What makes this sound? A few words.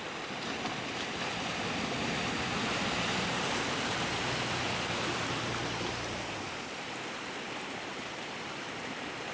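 stream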